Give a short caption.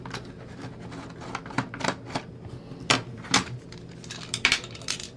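Irregular clicks, taps and small rattles of a hard plastic RC car body shell and its small parts being handled.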